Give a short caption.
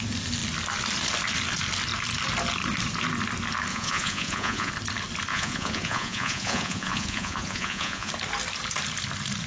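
Food frying in hot oil, sizzling with many sharp crackles and pops.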